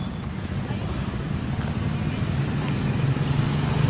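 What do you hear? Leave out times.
A small car's engine drawing closer and passing alongside, growing steadily louder over a low road rumble.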